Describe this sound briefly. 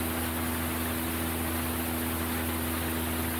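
Single-engine Cessna 172's piston engine and propeller running steadily in flight: a constant drone with a low hum and a steady tone that never changes.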